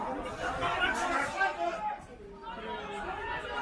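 Spectators talking close to the microphone, in a conversational chatter with a short pause a little past halfway.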